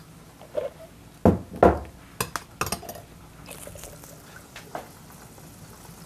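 Spiced butter bubbling faintly in a pot as it clarifies, broken by a few sharp knocks and clicks, the two loudest close together about a second in.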